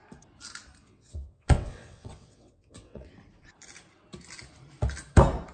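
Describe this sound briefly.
Ginger being crushed under the flat of a chef's knife on a wooden cutting board.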